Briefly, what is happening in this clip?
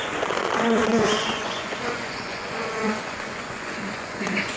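Bees buzzing as they fly in and out around flowers: short buzzes that come and go as individual bees pass close.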